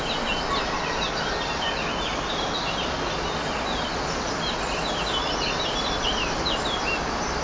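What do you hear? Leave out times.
Outdoor ambience with many small birds chirping, dense at times, over a steady noise floor.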